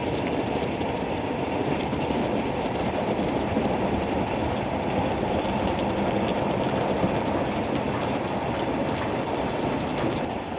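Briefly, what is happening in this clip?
Heavy rain drumming on corrugated metal roofs, a steady dense patter of many small hits.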